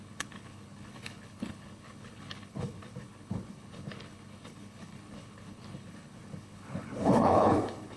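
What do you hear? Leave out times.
Small clicks and taps of a 3D-printed plastic mount being handled and pushed onto a CNC spindle motor, over a faint steady low hum.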